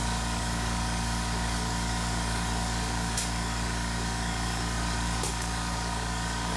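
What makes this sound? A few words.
motor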